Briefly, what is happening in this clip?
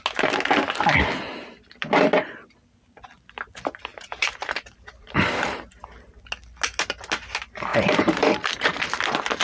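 Plastic shrink-wrap crinkling and tearing as it is slit with a utility knife and pulled off a stack of books, in irregular rustles with a few sharper clicks.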